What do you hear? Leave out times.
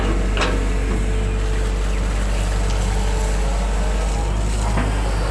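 Hitachi 120 hydraulic excavator's diesel engine running steadily under working load, heard from the cab, with a steady whine over the engine note and a few short sharp knocks as the bucket scrapes mud out of the ditch and lifts it.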